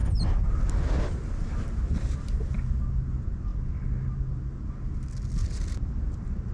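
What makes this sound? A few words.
wind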